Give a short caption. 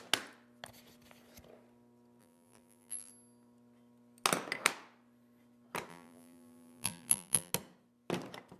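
Irregular taps, clicks and scrapes of hand work on the copper ribbon leads of a Model T magneto field coil, a flat blade pressing and bending the strips against the coils.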